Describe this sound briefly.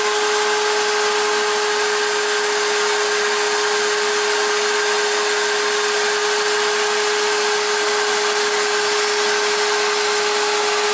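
Small electric motor running steadily with a constant whine, spinning a coin ring on a mandrel while it is sanded and polished by hand with abrasive paper and cloth, giving a steady hiss under the hum.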